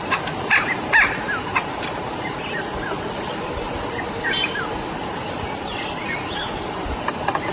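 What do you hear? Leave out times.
Wild birds calling in bushland: scattered short chirps and whistles, some rising or falling in pitch, over a faint steady hum.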